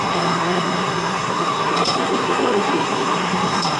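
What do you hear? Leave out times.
Steel tools and a vise handle clinking and knocking on a machine shaper's large steel vise: a few sharp metallic knocks, over a steady mechanical hum that pulses slowly.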